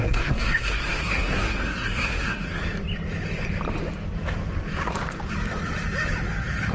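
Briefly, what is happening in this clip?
Water sloshing and gurgling as a hooked rainbow trout is played near the bank.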